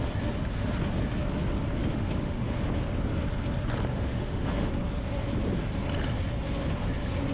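Wind rushing hard over the microphone of a motorcycle at road speed, with the engine's steady drone underneath.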